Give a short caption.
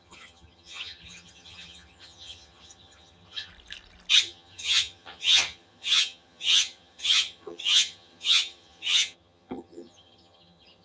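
Water poured from a jug splashes and trickles over boiled beef tongues in a metal bowl, with birds chirping.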